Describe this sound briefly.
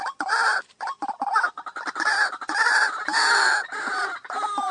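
White-breasted waterhen calling.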